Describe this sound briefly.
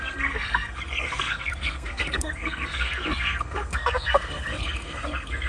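A flock of young Shamo chickens calling: many short, high peeps and clucks overlapping, most of them falling in pitch.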